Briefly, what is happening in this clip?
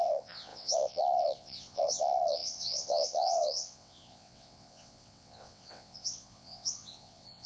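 Spotted doves cooing: bouts of short, low, evenly repeated notes.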